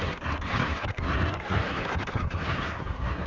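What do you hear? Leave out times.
Hurricane wind and driving rain buffeting the microphone, with heavy surf breaking against a seawall: a continuous rushing noise with a deep rumble underneath, broken by a few brief dips.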